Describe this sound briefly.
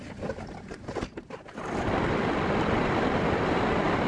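Inside a car's cabin.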